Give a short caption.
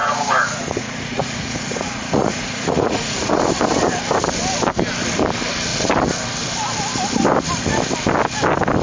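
People talking on and off, over a steady low engine-like hum.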